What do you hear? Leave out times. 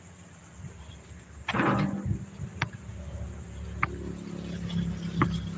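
A basketball bouncing on an outdoor court.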